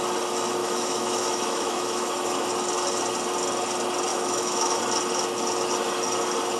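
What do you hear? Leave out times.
Small metal lathe running with a steady hum while a hand-fed turning tool takes a pass along a bronze bar, a steady scraping hiss of the cut, turning the bar down from 3/8 to 11/32 inch.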